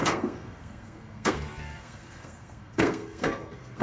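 Steel VW Beetle replacement floor pan clanking and scraping against the chassis as it is dropped and pushed into place for a test fit: about half a dozen sharp metallic knocks, each with a short ring.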